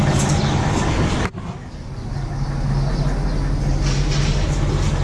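Coach bus engine idling with a steady low hum. About a second and a half in the sound drops abruptly to quieter ambience with faint voices.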